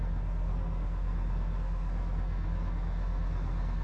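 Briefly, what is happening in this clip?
Deutz DX 90 tractor's air-cooled six-cylinder diesel idling steadily.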